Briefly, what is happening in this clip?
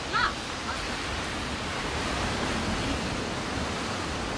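Steady wash of surf on a shingle beach.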